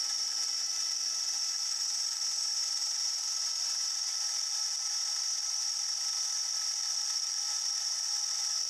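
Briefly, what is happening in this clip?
Hobby milling machine's spindle running with a steady high whine while drilling out the crankshaft hole in a cast crank web.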